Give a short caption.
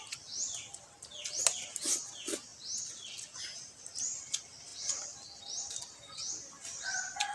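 Backyard bird sounds.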